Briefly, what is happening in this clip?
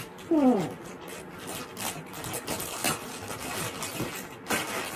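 Plastic toy play food being handled and moved about: ongoing rustling, clicking and light knocks.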